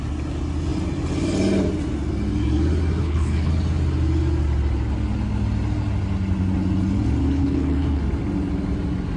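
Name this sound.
car engine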